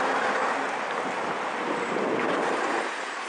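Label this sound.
bus engine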